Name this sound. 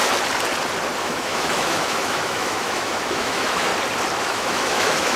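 wind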